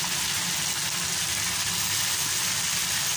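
Chickpeas and onion-tomato masala frying in a kadai: a steady sizzling hiss.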